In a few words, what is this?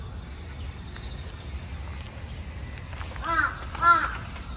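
crow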